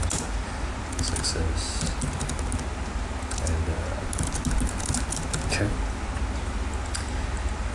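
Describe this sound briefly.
Typing on a computer keyboard in several short bursts of keystrokes, over a steady low hum.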